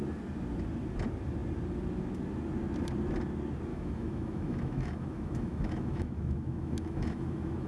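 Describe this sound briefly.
Car cabin road noise.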